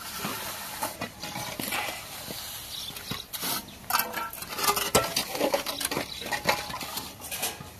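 Masonry work with a steel trowel and concrete blocks: the trowel scraping and patting wet mortar and blocks knocking as they are handled and set down, giving a string of short scrapes and knocks, the loudest about halfway through. A few short voice-like calls come in the middle.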